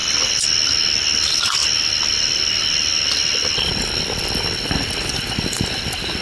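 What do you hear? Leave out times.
Night insects trilling steadily at two high pitches throughout.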